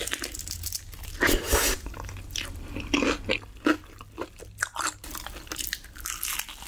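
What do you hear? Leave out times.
Close-miked eating of crispy fried food: crunchy bites and chewing.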